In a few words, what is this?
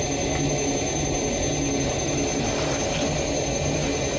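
pottery wheel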